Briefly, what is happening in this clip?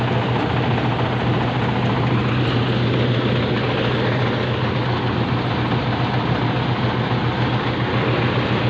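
A small stationary single-cylinder diesel engine runs steadily, driving a paddy threshing drum. The drum makes a continuous dense clatter as rice stalks are fed into it, with a steady low hum underneath for much of the time.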